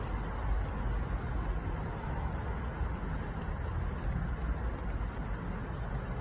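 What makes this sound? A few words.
background rumble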